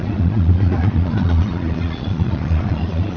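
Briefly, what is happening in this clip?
Double-stack intermodal freight train's loaded well cars rolling past, their steel wheels making a steady low rumble on the rails.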